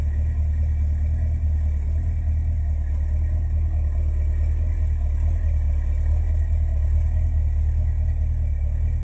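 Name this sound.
truck engine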